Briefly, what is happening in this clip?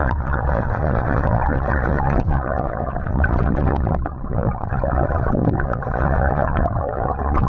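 Muffled underwater rush and gurgle of creek current, with knocks and scrapes from a metal pry bar and gloved hands working gravel in bedrock cracks.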